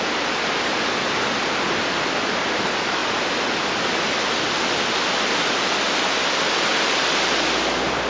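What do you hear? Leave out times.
Steady, even rushing of running water.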